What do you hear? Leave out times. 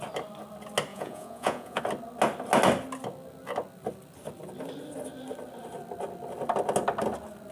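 Screwdriver working the screws out of an LCD TV's plastic back cover: irregular clicks, taps and knocks of the tool and screws against the plastic.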